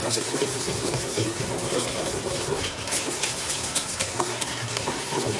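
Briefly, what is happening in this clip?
Foam ink blending tool being swirled and dabbed over cardstock: a soft, continuous scratchy rubbing with many small ticks.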